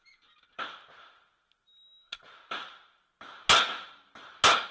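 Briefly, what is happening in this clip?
Smith & Wesson M&P9L 9mm pistol shots during a timed IPSC stage.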